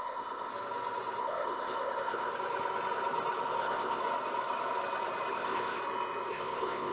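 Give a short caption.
Current CT300 CNC EDM drill running: a steady machine hum with a strong even tone over hiss.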